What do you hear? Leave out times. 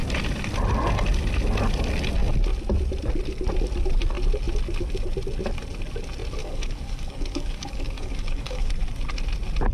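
Underwater sound heard through a waterproof camera housing: a constant low rumble of moving water with scattered clicks and knocks.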